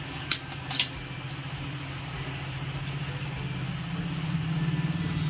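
Two sharp snips of a wire cutter cutting through electrical wire, about half a second in and half a second apart, over a steady low hum that grows louder toward the end.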